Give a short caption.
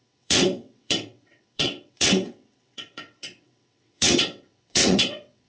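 A hammer striking a steel punch set against the old extension housing bushing in a Chrysler 46RE transmission's aluminum extension housing, collapsing the bushing and driving it out.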